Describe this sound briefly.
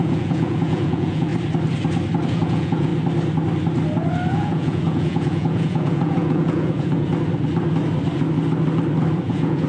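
Loud, steady drumming for Aztec-style danza, beaten on without a break so that it runs together into a continuous rumble.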